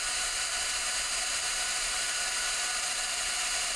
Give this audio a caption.
Sound effects > Objects / House appliances
MACHAppl-Blue Snowball Microphone Hair Dryer, Turn On, Run, Turn Off, High Nicholas Judy TDC
A hair dryer turning on, running at high and turning off.
Blue-brand, Blue-Snowball, hair-dryer, high-speed, run, turn-off, turn-on